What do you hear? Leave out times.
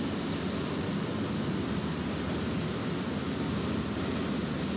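A SeaStreak high-speed ferry's waterjet drives running steadily at speed, with churning wake water at the stern: a loud, even, deep rushing roar that does not change.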